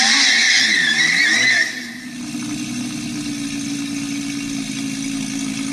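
Car engine revving with a high tyre squeal for about two seconds, then holding a steady engine note.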